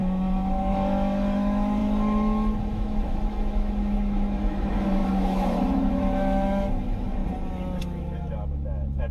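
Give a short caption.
Acura RSX Type-S's K20 four-cylinder heard from inside the cabin at speed on track.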